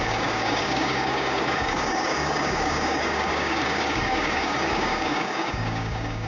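Kenwood kMix stand mixer running steadily at speed, beating eggs and sugar into a foam, with a continuous motor hum and whir. The sound dips slightly near the end.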